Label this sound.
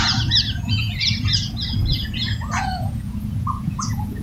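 birds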